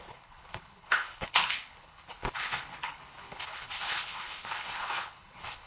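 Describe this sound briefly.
A hockey card box and its foil-wrapped packs being opened by hand: a run of crinkles, rustles and short tearing sounds of cardboard and wrapper.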